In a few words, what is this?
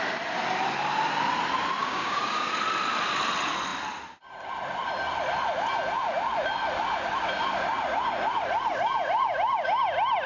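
ambulance siren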